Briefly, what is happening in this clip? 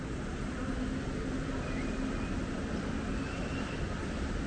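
Steady low rumble of ambient background noise with faint voices mixed in.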